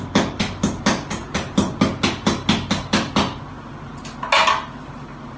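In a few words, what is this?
hammer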